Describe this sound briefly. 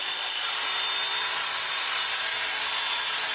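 Electric sheep-shearing handpiece running steadily as it shears the fleece off a sheep, a constant high mechanical whine over a rasping hiss.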